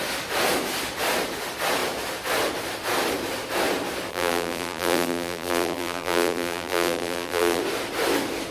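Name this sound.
rug brush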